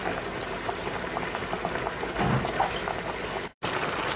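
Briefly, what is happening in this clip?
Pot of pork bone soup simmering, a steady bubbling hiss.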